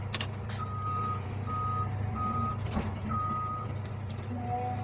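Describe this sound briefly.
Excavator's diesel engine running steadily.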